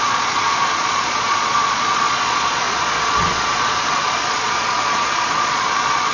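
Handheld hair dryer running steadily: a constant rush of air with a faint steady whine, easing off slightly near the end.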